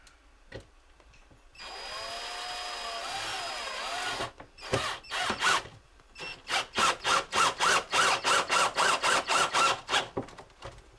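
Cordless drill-driver driving drywall screws up through a scrap wood board into the underside of a desk. The motor runs for a few seconds with its pitch wavering, then from about six seconds in it runs again in rapid pulses, about five a second.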